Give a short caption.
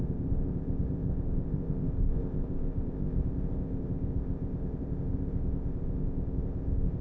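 Steady road and engine noise heard inside a moving car's cabin: a low hum with tyre rumble.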